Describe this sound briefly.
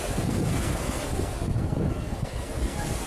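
Wind buffeting an outdoor microphone in irregular low gusts, over a steady hiss of wind and sea.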